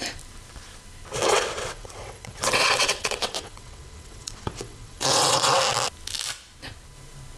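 Crusty baguette crust crackling and tearing as it is pulled apart and hollowed out by hand, in several bursts, the loudest and longest about four and a half seconds in.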